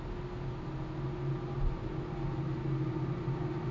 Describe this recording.
the installation is part of the project light promenade lippstadt curated by dirk raulf, further informations can be found at: sound installations in public spaces